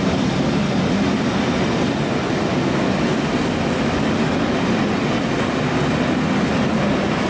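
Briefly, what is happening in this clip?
Passenger train coaches rolling past at low speed: a steady rumble of wheels and running gear on the track.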